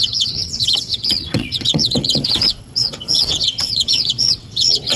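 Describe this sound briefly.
Bantam chicks peeping steadily.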